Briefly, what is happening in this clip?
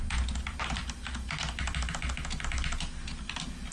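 Computer keyboard typing: a quick, irregular run of key clicks as an equation is entered, over a low steady hum.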